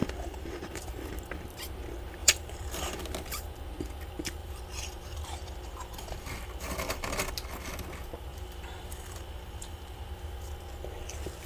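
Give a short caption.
Long acrylic fingernails scraping and crunching thick frost buildup inside a freezer compartment, in irregular bursts of crackly scratching.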